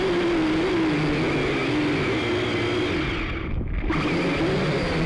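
Toy quadcopter's electric motors and propellers buzzing loudly, heard from its onboard camera, the pitch wavering up and down as the throttle changes. About three and a half seconds in, the upper hiss drops out briefly.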